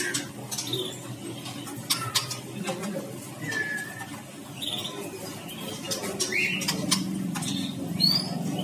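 Scattered short chirps and calls of caged songbirds, one falling in pitch about halfway through and one rising later, with sharp clicks among them and a low murmur of voices underneath.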